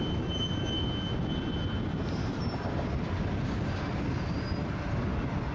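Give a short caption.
Freight train cars (boxcars and empty centerbeam flatcars) rolling past, a steady rumble of steel wheels on the rails.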